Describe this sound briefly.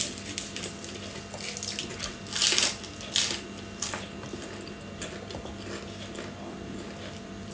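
Close-miked eating sounds: quiet chewing and mouth noises while eating shirataki noodles.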